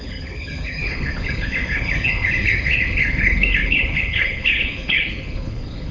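A bird calling, faint: a quick run of repeated chirping notes that grows louder and then breaks off about five seconds in.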